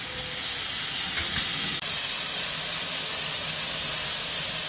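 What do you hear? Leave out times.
Steam hissing from J class steam locomotive J515, blowing out low at the front around the cylinders. The hiss is steady.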